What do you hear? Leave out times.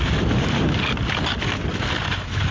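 Wind buffeting the microphone over the rumble and hiss of a moving dog sled's runners on snow.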